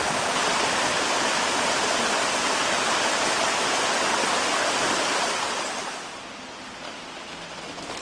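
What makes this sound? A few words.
stream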